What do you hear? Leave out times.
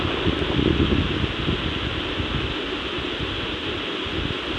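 Rumble of a Falcon 9's first-stage engines during ascent, heard on the launch broadcast.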